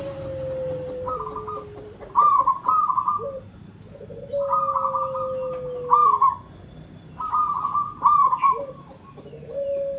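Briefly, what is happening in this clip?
Zebra dove (perkutut) cooing.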